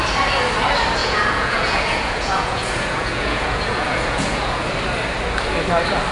Yilan Station, Yilan City - In the station lobby
In the station lobby, Voice message broadcasting station, A lot of tourists
Sony PCM D50+ Soundman OKM II